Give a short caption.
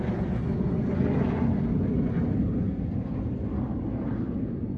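Diesel locomotive hauling a freight train approaches and passes.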